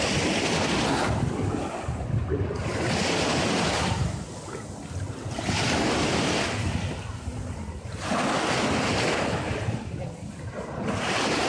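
Small waves breaking and washing up the sand at the shoreline, swelling and fading every two to three seconds, with wind rumbling on the microphone.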